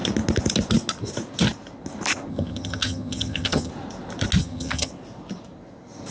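Handling noise of a camera being repositioned: a quick cluster of sharp clicks and knocks about half a second to a second in, then scattered single clicks over the next few seconds.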